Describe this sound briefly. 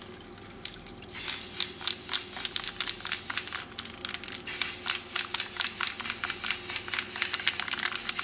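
Water curtain of a water-wash paint spray booth running steadily.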